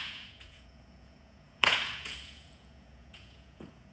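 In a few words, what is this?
baseball bat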